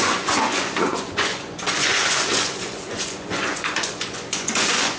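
Paper sheets rustling and crinkling as they are handled, in a series of short, irregular swishes.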